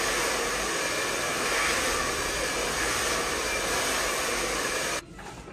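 Handheld hair dryer running steadily as it blow-dries long hair; its rushing noise cuts off suddenly about five seconds in.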